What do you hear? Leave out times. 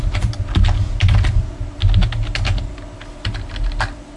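Computer keyboard keys being typed in quick, irregular clicks while an email address is entered, over a steady low hum.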